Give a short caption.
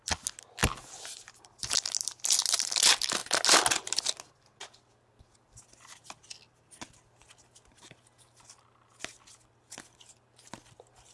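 Baseball card pack wrappers being torn open and crinkled, in two bursts.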